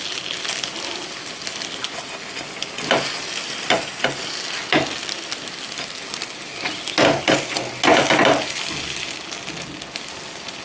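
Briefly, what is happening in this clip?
Potato slices, tomato and beaten egg for an omelette sizzling in a nonstick frying pan, the egg just poured in and being spread with a spatula.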